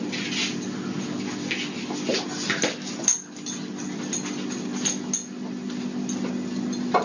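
Golden retriever puppy's claws and paws scrabbling and clicking on a tiled floor and mat as she spins after her tail: a scatter of sharp clicks and taps over a steady low hum.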